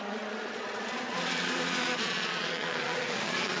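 Engines of several American Short Tracker stock cars running at racing speed around the oval, a pack of overlapping engine notes. The sound gets a little louder about one and a half seconds in, and some notes fall in pitch as the cars lift for the turn.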